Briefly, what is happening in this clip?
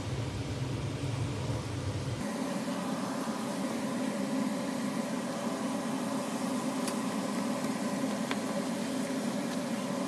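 Steady mechanical hum.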